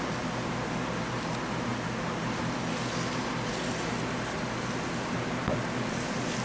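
Steady mechanical hum and background noise, with one sharp click about five seconds in.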